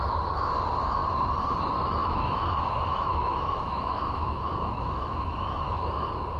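Voyager 2's recording of Uranus converted to sound: a continuous droning hiss centred on a bright mid-pitched band, with faint higher tones that waver slowly and a low rumble beneath, easing gradually in level.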